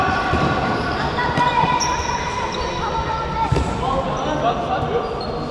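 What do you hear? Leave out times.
Futsal players calling and shouting to each other across an echoing indoor court.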